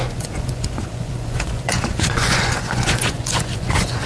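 Small clicks and rattles of plastic injector harness connectors being unclipped from the fuel injectors of a GM LT1 engine, with one sharper click about two seconds in, over a steady low hum.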